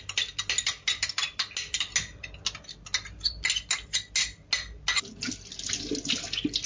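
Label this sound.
food mixing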